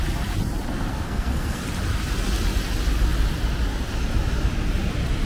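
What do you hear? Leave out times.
Rainy city-street traffic.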